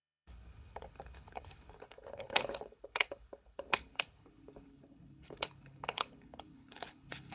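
Plastic crinkling and irregular clicks as a finger presses and taps a toy mobile phone still sealed in its plastic blister pack. The loudest clicks come about two and a half to four seconds in.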